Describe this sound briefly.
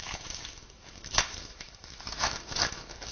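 A foil trading-card pack wrapper (2017 Panini Chronicles Baseball) being torn open and crinkled by hand.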